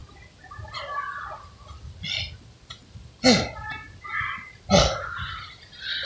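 A person's short vocal sounds, likely groans or gasps, broken and faint, with two louder ones whose pitch falls sharply about three and a half and five seconds in.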